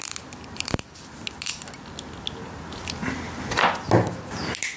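A nylon cable tie being ratcheted tight around a small video transmitter makes a short zipping rasp at the start. Side cutters then snip off the tie's tail with sharp clicks in the second half.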